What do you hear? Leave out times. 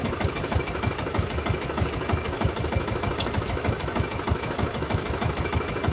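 Engine of a small outrigger fishing boat running steadily under way, with a fast, even beat.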